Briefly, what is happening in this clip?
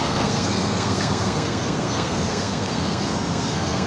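Steady outdoor street ambience, an even wash of city noise with faint, scattered bird chirps.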